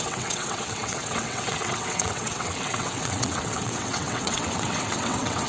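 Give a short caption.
A pot of chicken, peanuts and coconut water bubbling steadily at a simmer.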